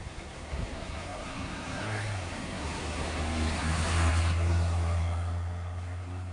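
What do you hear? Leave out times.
Road traffic passing close by.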